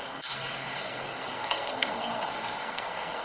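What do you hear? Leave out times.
A few sharp metallic clinks and taps from tools and compression-tester fittings handled at a diesel engine's cylinder head.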